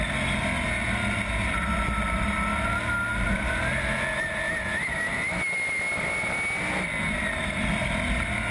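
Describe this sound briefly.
A 410 sprint car's methanol-burning V8 at racing speed, heard from on board.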